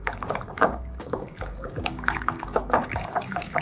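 Chopsticks vigorously mixing a very wet pork and prawn wonton filling, loosened with chicken stock and egg, in a glass bowl: wet squelching and slapping of the mixture, with frequent quick clicks of the chopsticks against the glass.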